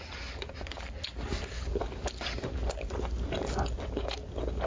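Close-miked chewing of a mouthful of food, with irregular wet smacks and clicks of the mouth, over a low steady hum.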